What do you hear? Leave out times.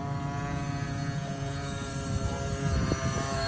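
Small youth dirt bike engine pulling along the track.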